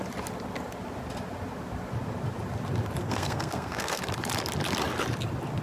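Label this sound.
plastic bag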